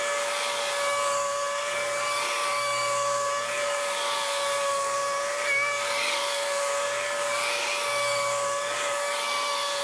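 Makita rotary polisher running steadily with a foam pad, a constant high motor whine as it buffs machine polish into the paint of a car door. This is the second, finishing-polish stage after compounding.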